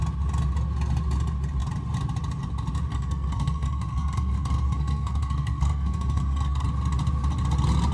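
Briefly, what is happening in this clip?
Drag-race 6th-generation Camaro engine idling loud and lumpy, with a rapid uneven pulse.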